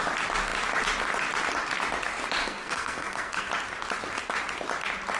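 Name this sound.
applause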